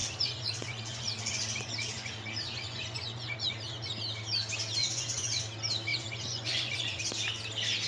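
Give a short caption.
A flock of young chicks peeping continuously, many short, falling high-pitched peeps overlapping, over a steady low hum.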